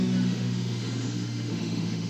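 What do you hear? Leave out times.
A 1/6-scale RC M3 half-track model driving over dry leaf litter.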